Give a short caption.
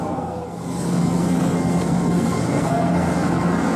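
Osaka Metro New Tram rubber-tyred automated guideway train running.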